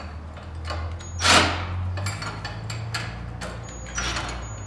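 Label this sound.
impact driver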